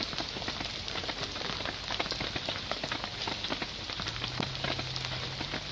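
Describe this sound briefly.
Steady rain pattering, with scattered sharp crackles and pops.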